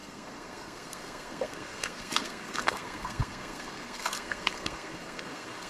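Shallow creek water running over rocks, with scattered small splashes and knocks as a landing net is moved in the water.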